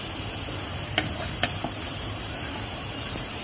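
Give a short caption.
Sliced onions sizzling steadily in hot oil in a nonstick pan, fried to light brown, with a few short spatula taps against the pan.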